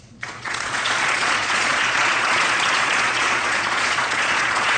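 Audience applauding: the clapping starts about half a second in, builds within a second and then carries on steadily.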